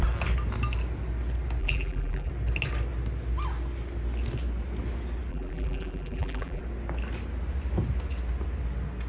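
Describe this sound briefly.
Small terrier eating from a ceramic food bowl: scattered light clinks and clicks against the dish.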